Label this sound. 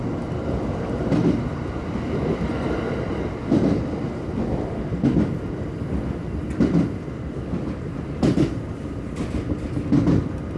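train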